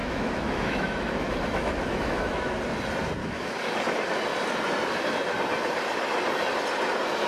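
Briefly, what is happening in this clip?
A freight train's covered hopper cars rolling past, steel wheels clattering steadily over the rail.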